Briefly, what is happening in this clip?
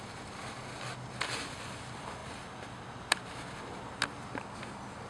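Shorkie puppies scuffling and playing in long grass: light rustles and scattered small clicks over a faint steady background hum.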